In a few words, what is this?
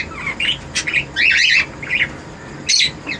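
cockatiel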